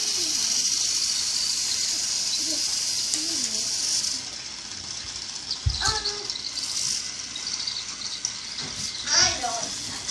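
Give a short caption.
A battery-powered Thomas the Tank Engine toy train's small motor and gears running with a steady high whirring rattle as it drives itself around a plastic track.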